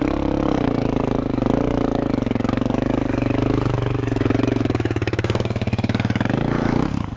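Dirt bike engine revving hard close by, its pitch rising and falling unevenly as it is worked up a steep rocky climb, with a brief drop in revs about three quarters of the way through before it picks up again.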